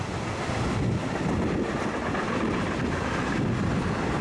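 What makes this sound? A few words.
freight train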